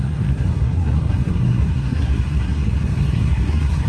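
An engine idling: a steady, low hum.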